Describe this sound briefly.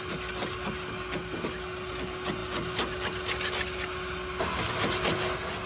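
Hand scraping of a rusted, pitted steel condensate drain pan in a rooftop HVAC unit.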